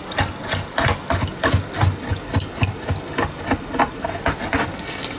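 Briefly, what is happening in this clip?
A toothbrush scrubbing a diecast metal toy car body in a shallow plastic tray of liquid, stripping off the softened paint: quick runs of short, scratchy brush strokes with pauses between, and a few sharper taps of the body against the tray.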